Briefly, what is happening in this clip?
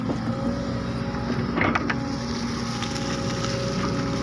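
An engine running steadily with a constant hum, with a few short knocks and clicks over it.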